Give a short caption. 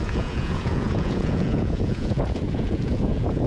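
Wind buffeting an action camera's microphone on a mountain bike going downhill, mixed with the rumble and clatter of the tyres and bike over a dirt trail.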